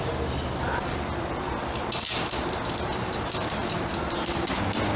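Metal parts and hand tools clicking and clinking as a motorcycle throttle body is fitted back onto the engine and a T-handle socket wrench is set to its fasteners. Sharp, irregular clicks start about halfway through, over a low steady hum.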